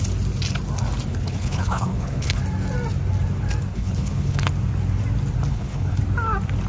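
Backyard hens clucking softly at intervals: short, separate calls about once a second, with a few sharp light clicks among them.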